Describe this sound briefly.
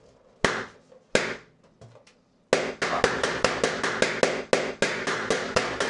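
Red latex balloons bursting with sharp bangs.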